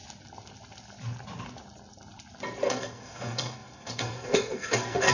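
Thick potato curry boiling in an aluminium pot on a gas flame, with bubbles popping and plopping irregularly. The plopping is sparse at first, then comes thicker and louder in the second half.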